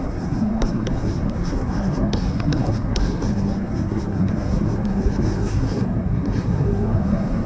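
Chalk writing on a blackboard: irregular taps and short scratches of the chalk over a steady low hum in the room.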